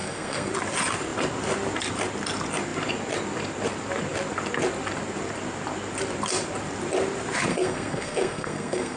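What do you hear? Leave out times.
Close-up mouth sounds of someone eating rice mixed with scrambled egg by hand: chewing with many short, sharp smacks and clicks.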